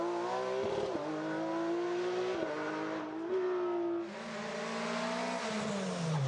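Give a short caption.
Rally car engines revving hard at close range, a Peugeot 208 among them, climbing and dropping in pitch through gear changes and lift-offs. There are bursts of tyre noise on loose gravel.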